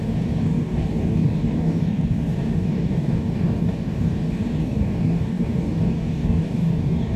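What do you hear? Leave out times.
Airbus A320ceo cabin noise while taxiing: a steady rumble from the engines at idle.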